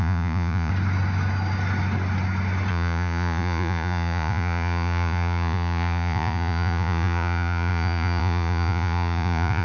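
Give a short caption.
Heavy diesel engines running steadily under load as a Wirtgen WR 240 soil recycler works the road, with the water tanker truck coupled ahead of it: a constant deep engine drone with faint steady high whines over it.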